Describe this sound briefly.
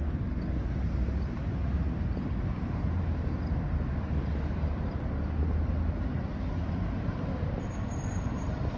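Street traffic.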